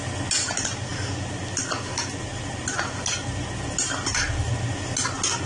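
Metal spoon stirring cooked mutton heart pieces and raw egg in a ceramic bowl, clinking faintly against the bowl at uneven intervals, about every half second.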